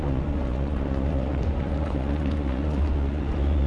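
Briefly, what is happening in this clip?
Kobelco hydraulic excavator running steadily under load as it digs hard black sand and rock, its engine a constant low drone with a steady tone over it and scattered knocks of stone against the bucket.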